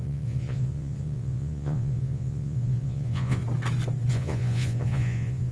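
Paperback picture book being handled and its pages turned: a cluster of paper rustles and soft taps from about three to five seconds in, over a steady low hum.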